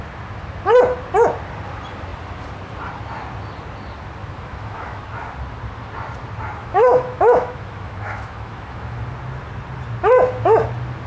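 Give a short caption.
A dog barking in pairs.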